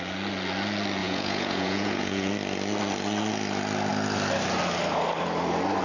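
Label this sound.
lure machine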